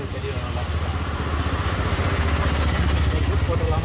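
A small engine running with a low, rapidly pulsing rumble that grows louder over the first few seconds and then holds.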